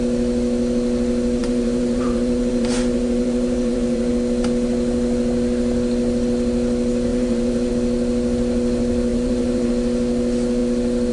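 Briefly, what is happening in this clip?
A steady electrical hum made of a few held tones, with a handful of faint brief clicks.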